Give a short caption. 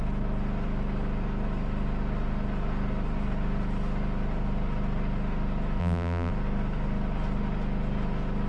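A steady, unchanging mechanical hum from a running motor, made of many even tones.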